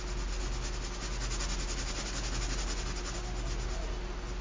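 2B graphite pencil shading on paper: rapid back-and-forth scratching strokes that ease off about four seconds in, over a steady low electrical hum.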